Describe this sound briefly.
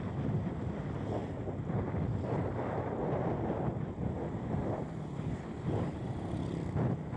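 Wind buffeting the microphone of a moving vehicle, noisy and gusting, over a steady low engine hum.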